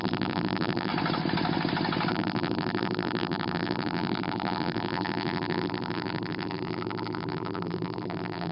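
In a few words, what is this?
walking tractor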